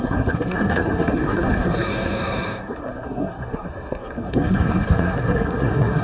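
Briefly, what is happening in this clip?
Scuba diver breathing through a regulator underwater.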